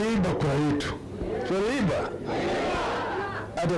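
A man speaking loudly into a handheld microphone, amplified. In the middle a noisier crowd shout runs for about a second and a half before the speech resumes.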